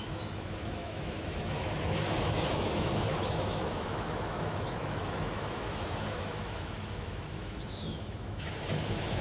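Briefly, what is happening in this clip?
Surf breaking on a sandy beach.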